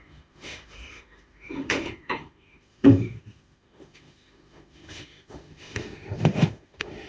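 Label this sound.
jointer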